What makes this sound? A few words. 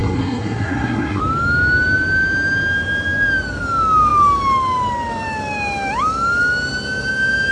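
siren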